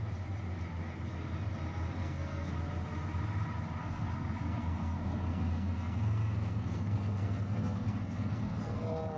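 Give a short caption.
Twin Allison V-1710 V12 engines of a Lockheed P-38 Lightning running at low power while it taxis: a steady deep drone.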